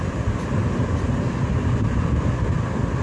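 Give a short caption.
Steady low rumbling background noise, with no speech.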